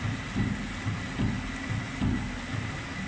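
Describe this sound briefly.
Veneer peeling line machinery running: a spindleless veneer peeling lathe and its conveyor.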